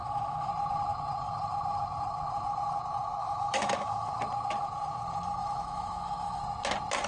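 Small objects dropped into the plastic tipper bed of a toy RC dump truck, giving a few sharp clicks and knocks about three and a half seconds in and two more near the end, over a steady high two-note hum.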